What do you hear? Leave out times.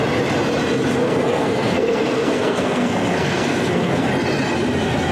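Double-stack container train's well cars rolling past, a steady rumble of steel wheels on the rails with clickety-clack over the rail joints.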